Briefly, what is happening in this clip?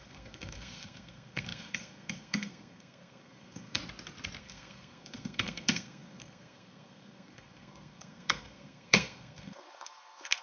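Typing on a compact white computer keyboard.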